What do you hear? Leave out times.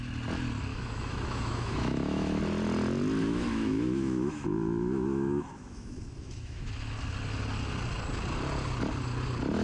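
Husaberg FE 450 single-cylinder four-stroke dirt bike engine under way, its revs climbing in a series of pulls and dropping briefly between them as the throttle is shut and gears change.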